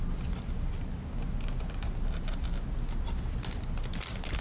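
Light scattered clicks and taps of plastic model-kit sprues being handled, becoming more frequent near the end.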